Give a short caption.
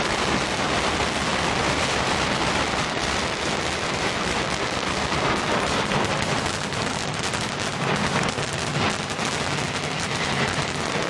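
A mascletà's closing ground barrage (the terratrèmol): firecrackers going off in an unbroken, loud rapid-fire roll.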